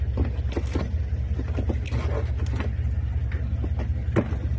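A claw hammer knocking at and breaking through a boat's deck floor into its false bottom: irregular sharp knocks about one a second, the loudest near the end. A steady low drone runs underneath.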